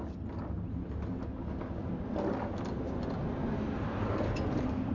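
Engine noise over a steady low rumble, swelling from about two seconds in, with a wavering hum that settles into a steady tone near the end.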